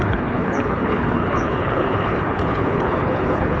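Steady outdoor street noise, a traffic-like hum with faint distant voices and a few sharp clicks.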